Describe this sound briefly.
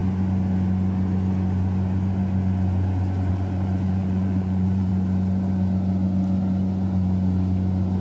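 Tracked rice combine harvester running steadily while it cuts rice, its engine holding an even hum.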